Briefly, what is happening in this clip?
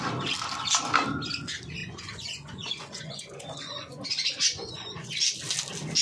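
Pigeons and hens in rooftop pens: scattered chirps and squawks with wing flapping, among small knocks and rustles.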